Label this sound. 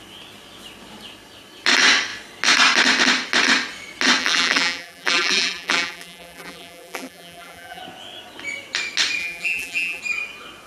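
electronic circuit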